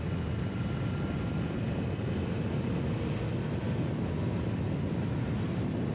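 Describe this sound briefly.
Triumph Explorer 1200's three-cylinder engine running on the move under steady wind rush on the microphone.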